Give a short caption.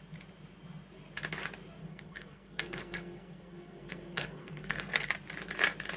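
Plastic 3x3 Rubik's cube being turned by hand: faint, irregular clicking and clacking of its layers, in quick runs with short pauses between them.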